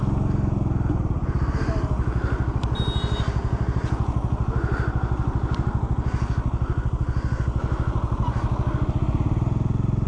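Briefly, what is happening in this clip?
Motorcycle engine running at low revs with a steady, rapid pulse, heard from the rider's seat.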